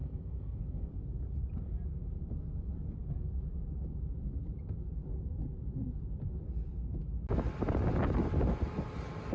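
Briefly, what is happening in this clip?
A low, steady rumble heard from inside a vehicle on a ferry's car deck.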